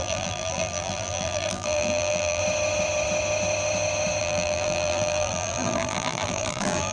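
Toy Miele washing machine's small electric motor whining as the drum turns the laundry. The whine wavers at first, then after a click about one and a half seconds in holds a steady pitch; several sharp clicks come near the end.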